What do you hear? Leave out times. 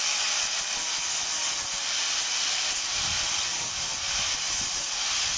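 Angle grinder with an abrasive disc grinding the steel of an axe head, a steady harsh hiss over the motor's whine.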